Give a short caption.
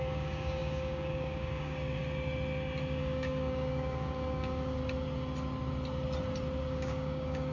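Engine of a barge-mounted crane running steadily as the crane lifts a pier lift frame.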